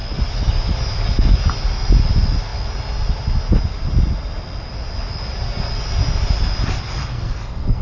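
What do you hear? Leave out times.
Wind buffeting the camera microphone: an uneven, gusting low rumble. Under it there is a faint steady high-pitched tone and a few small handling knocks.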